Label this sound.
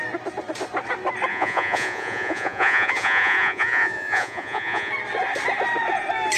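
rooster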